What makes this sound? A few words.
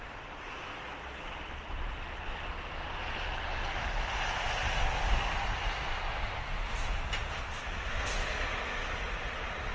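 jet engine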